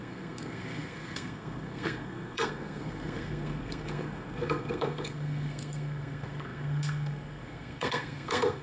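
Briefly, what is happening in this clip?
Small screwdriver working the screws of a PowerColor RX 6800 graphics card's metal backplate.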